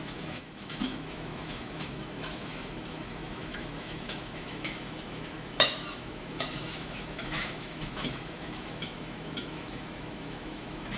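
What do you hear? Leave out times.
Forks clinking and scraping against dinner plates as two people eat, in irregular runs of short, sharp clicks, with mouth sounds of chewing.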